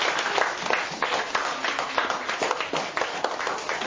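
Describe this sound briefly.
Audience of children clapping, with some voices mixed in.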